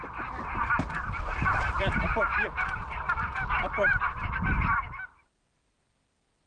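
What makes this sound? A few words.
shotgun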